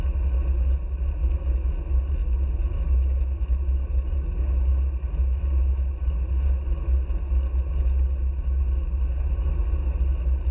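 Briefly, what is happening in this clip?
Wind buffeting a handlebar-mounted action camera's microphone on a road bike at speed: a loud, steady low rumble mixed with tyre and road noise.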